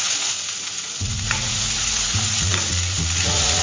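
Chopped onions sizzling as they land in hot oil in a stainless-steel pan, stirred with a spatula, with a few light taps of the spatula against the pan.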